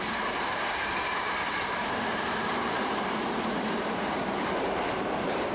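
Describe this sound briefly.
Hankyu electric train running through a station at speed without stopping.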